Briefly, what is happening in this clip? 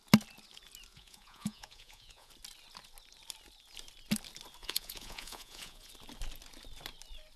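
Small eel-like fish being handled and dropped into a plastic bucket on a bamboo floor: scattered knocks and clicks.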